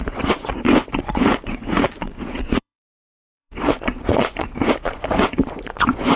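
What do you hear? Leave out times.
A beagle eating watermelon flesh out of a hollowed rind: irregular wet crunching and chewing.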